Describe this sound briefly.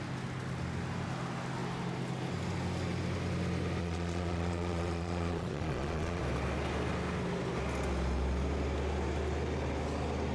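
Self-propelled forage harvester running under load, its diesel engine and chopping head cutting silage corn and blowing it into a truck driving alongside.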